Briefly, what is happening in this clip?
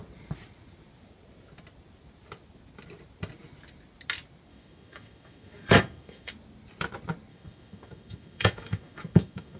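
Scattered clicks, taps and knocks of a metal disk-drive chassis, small screws and a screwdriver being handled on a wooden bench as the drive is taken apart.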